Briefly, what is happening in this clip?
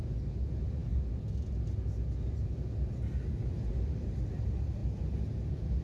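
Steady low rumble of a small airliner in flight, engine and airflow noise heard inside the passenger cabin.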